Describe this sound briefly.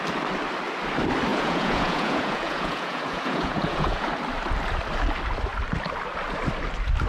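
Steady wash of surf along the shore of a bay.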